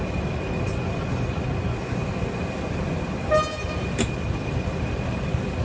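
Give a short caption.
Class 20 diesel locomotive's English Electric eight-cylinder turbocharged engine idling while the train stands, heard close up: a steady low rumble with a constant high turbocharger whistle.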